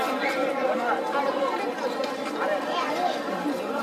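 Many voices chattering at once, overlapping at a steady level with no single speaker standing out: crowd chatter around the track.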